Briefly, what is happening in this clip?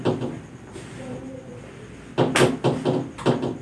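Whiteboard being wiped clean with a duster: short rubbing strokes in two bursts.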